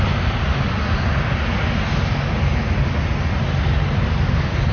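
A Marine Corps VIP helicopter running steadily, a continuous engine and rotor rumble with no pauses.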